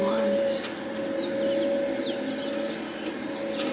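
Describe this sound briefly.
Outdoor ambience of birds chirping in short high calls over a steady hum.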